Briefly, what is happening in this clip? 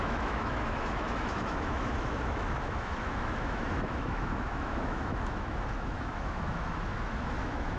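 Road traffic running close by over a steady low rumble.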